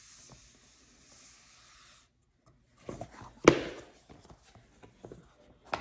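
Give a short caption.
A new iPad case being handled.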